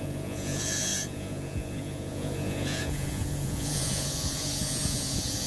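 Electric bench motor running steadily with a grinding wheel spinning on its shaft; steel is pressed against the wheel in bursts, a hissing grind about a second in and again from about four seconds on.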